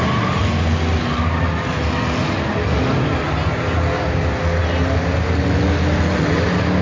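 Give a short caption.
Several demolition derby cars' engines running and revving, their pitch rising and falling, over a steady low drone.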